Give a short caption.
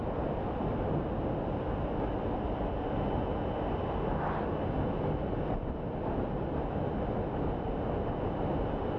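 Honda ST1300 motorcycle cruising at a steady speed: a loud, even rush of wind and road noise over the steady drone of its V4 engine.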